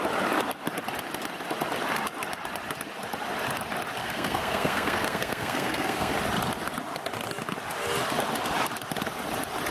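Ride-on miniature railway train rolling along its track: a steady rumble of wheels on rail with frequent small clicks and rattles.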